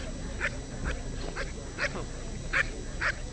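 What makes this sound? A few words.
dog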